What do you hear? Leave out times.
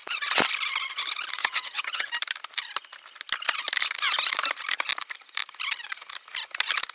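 High-pitched, squeaky chatter with no low end, typical of table talk played back sped up. The voices come out too high and fast to make out words.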